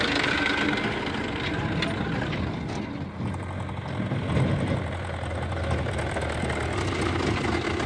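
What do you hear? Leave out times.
Diesel farm tractor engine running steadily as the tractor drives, with a few brief louder surges.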